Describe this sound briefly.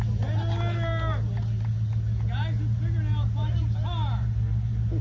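Classic car's engine idling with a steady low rumble as the car rolls slowly past at walking pace.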